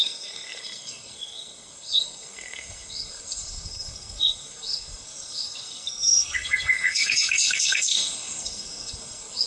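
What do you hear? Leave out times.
Common nightingale singing: scattered short high notes.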